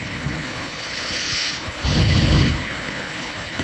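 A person's breath on a close microphone: two audible breaths, each about a second long, the second one lower and fuller.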